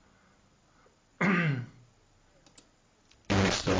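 A man gives a short throat-clearing sound, about half a second, its pitch falling. Near the end, loud, noisy playback of the experimental recording starts.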